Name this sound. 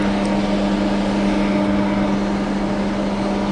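electric motor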